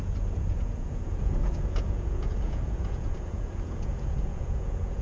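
Heavy truck's diesel engine running with a steady low rumble as the lorry moves slowly, heard from inside the cab, with a few light rattles and clicks.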